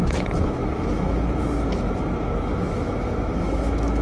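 Car cabin noise while driving slowly: a steady low engine and road rumble under a hiss. There are a couple of sharp clicks just after the start.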